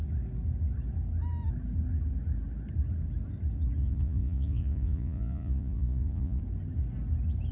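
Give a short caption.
Steady low rumble of wind buffeting the microphone.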